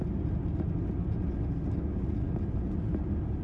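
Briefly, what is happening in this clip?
Airbus A350-900 landing rollout heard from inside the cabin: a loud, steady low roar from the jet's engines and its wheels on the runway, with the wing spoilers raised.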